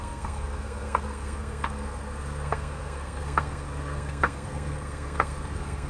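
Sharp knocks of a long-handled tool on concrete paving stones, about one a second, over a faint steady low hum of machinery.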